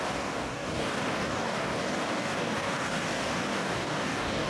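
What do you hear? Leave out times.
Ocean surf breaking on a beach.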